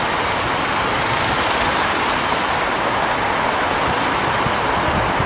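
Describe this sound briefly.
Steady hiss of distant road traffic, with no crow calls heard.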